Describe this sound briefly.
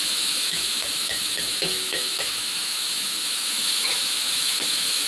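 Fatty meats and cubes of pork leg searing in oil in a large plow-disc pan over a hot wood fire, a steady sizzle broken by sharp clicks and scrapes of a spatula against the metal as the meat is stirred.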